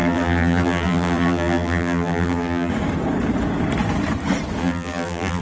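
Steady low rumble of a vehicle in motion: engine and road noise.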